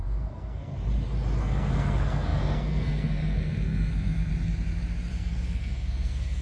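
Road traffic going round a roundabout: cars and a lorry driving past, with a steady low engine rumble and tyre noise. The traffic is loudest about one and a half to two and a half seconds in.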